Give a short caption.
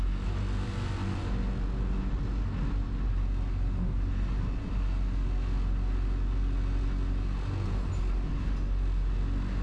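International 3800 school bus's T444E turbo-diesel V8 running steadily, heard from inside the cab.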